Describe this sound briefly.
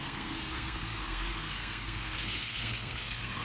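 Cars driving along a rain-soaked street, their tyres hissing through the water over a low engine hum, with rain falling on the wet road.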